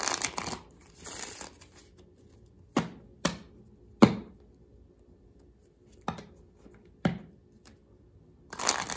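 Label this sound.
playing cards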